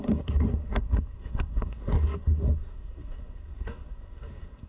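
Quick footsteps across a bare floor with knocks and low rumbling from the handheld camera, about a dozen irregular knocks in the first three seconds, then fewer and fainter.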